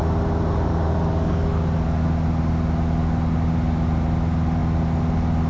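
Cessna 172 Skyhawk's piston engine and propeller droning steadily in flight, heard inside the cockpit.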